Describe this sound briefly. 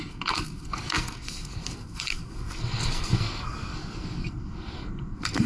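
Airsoft green gas hissing from a pressurised can into a grenade shell, in a few short stretches, with clicks and knocks from handling the King Arms M79 grenade launcher as it is readied to fire.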